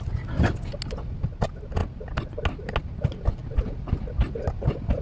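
Small metal clicks and taps, irregular and several a second, from a miniature lathe chuck being handled and fitted by hand, its metal parts knocking together.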